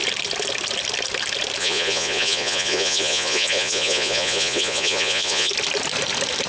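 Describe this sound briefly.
Water trickling and splashing steadily at an artificial drinking pool, a continuous patter of small drips and splashes.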